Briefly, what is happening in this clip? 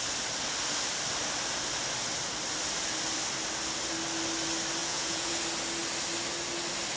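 Propeller wash of the ferry M/V Walla Walla churning as it pulls out of the slip: a loud, steady rush of foaming water.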